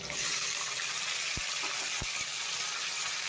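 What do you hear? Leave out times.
Ivy gourd and potato frying in hot oil in an iron kadai: a loud sizzle with crackles.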